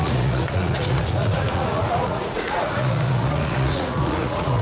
Rue de la République, Saint-Denis, France - Outside La Poste, Rue de la République
This recording is one of a series of recording, mapping the changing soundscape around St Denis (Recorded with the on-board microphones of a Tascam DR-40).